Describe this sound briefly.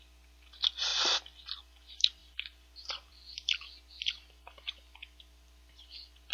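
Close-miked eating of instant cup ramyeon.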